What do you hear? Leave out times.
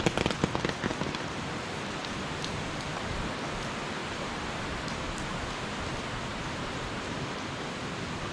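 Steady hiss of rain falling.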